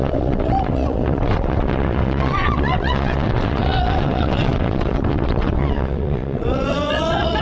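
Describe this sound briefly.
Roller coaster ride heard from a front-row seat: heavy wind buffeting the microphone and the rush of the train.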